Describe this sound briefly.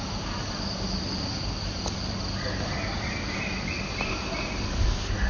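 Insects calling in a steady high-pitched chorus.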